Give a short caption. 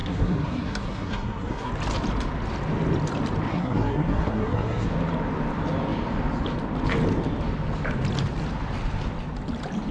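Wind buffeting the microphone and choppy water slapping against a small fishing boat's hull, with scattered short slaps and a faint steady whine.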